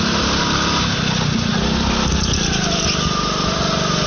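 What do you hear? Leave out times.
Small go-kart engine running close by, its pitch rising and falling over and over as the throttle opens and closes through the corners.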